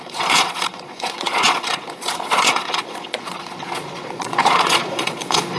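Pages of a Bible being leafed through quickly, a string of short, irregular paper rustles.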